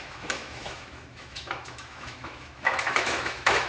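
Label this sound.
paper bag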